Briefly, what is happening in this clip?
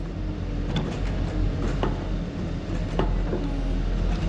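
Hydraulic excavators working: a steady diesel engine drone under load, with frequent metallic knocks and clanks from the machines.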